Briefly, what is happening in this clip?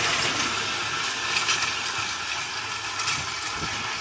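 Farm tractor engine running under load while its rear-mounted rotary tiller churns dry soil, a steady mechanical rattle.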